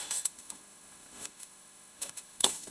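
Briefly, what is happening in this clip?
Light metallic clicks and clinks of small crochet tools being handled while the yarn is cut and fastened off.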